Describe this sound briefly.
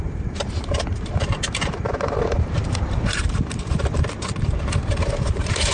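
Hard plastic model-kit display-base parts being handled and fitted together: scattered clicks, taps and light rattles, over a low steady background rumble.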